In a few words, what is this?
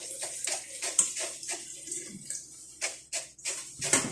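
sugar pouring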